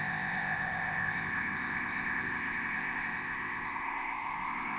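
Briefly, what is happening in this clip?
Sport motorcycle engine running hard on track.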